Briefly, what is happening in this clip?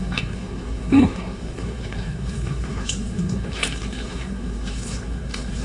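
Close-up chewing of a mouthful of chicken alfredo pasta: soft, wet mouth clicks and smacks scattered through.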